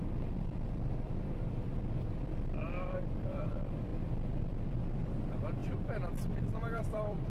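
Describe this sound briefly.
Inside the cabin of a 2019 Ford Ka with a 1.0 three-cylinder engine, held flat out at about 160 km/h on a climb: a loud, steady engine drone mixed with wind and tyre noise.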